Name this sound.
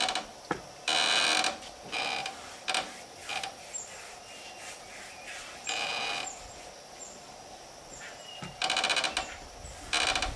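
tool strokes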